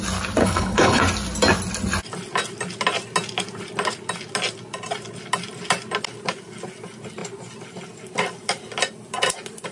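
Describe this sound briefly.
Chopped nuts and seeds stirred with a metal slotted spatula in a nonstick pan as they dry-roast on a low flame: faint, irregular light ticks and scrapes.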